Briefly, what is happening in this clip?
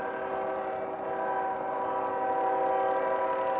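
GE ES44AC diesel locomotive's multi-note air horn blowing long blasts as the train approaches.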